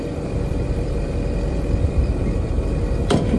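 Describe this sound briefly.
Truck engine running steadily with a low rumble while a boom loader handles pallets of beehive boxes.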